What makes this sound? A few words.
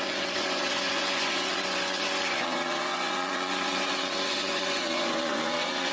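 electric drill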